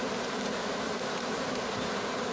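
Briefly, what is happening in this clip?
Honeybees of a queenless colony buzzing steadily over an open hive, with a couple of light clicks.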